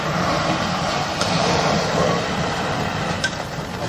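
Burning fuse flaring in flames around the base of a glass flask, a steady rushing hiss, with two sharp cracks, about one and a half seconds in and again near the end. The fuse is heating the glass so that the flask cracks along the ring into a bowl.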